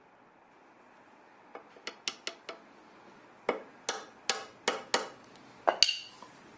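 Steel-headed hammer striking the handle of a chisel, chopping into the end grain of a walnut stool leg. About five light taps about one and a half seconds in, then about seven harder blows, each with a short ringing tail.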